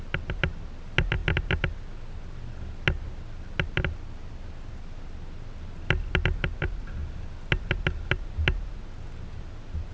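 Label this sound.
clicking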